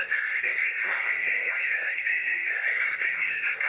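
A man's voice received over single-sideband on the 10-metre amateur band, coming from a Yaesu FTdx5000 HF transceiver's speaker. It has the thin, narrow, telephone-like sound of radio voice, with band hiss under it.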